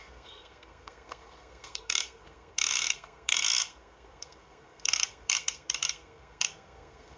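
Handling noises: a quick series of short scraping, rustling strokes, the two longest and loudest near the middle.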